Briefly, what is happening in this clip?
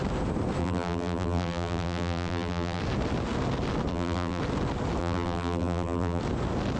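Heavy wind rush on the microphone at riding speed on a Kawasaki Ninja ZX-10R, with the bike's inline-four engine faintly beneath it, its note rising slowly in stretches as it pulls.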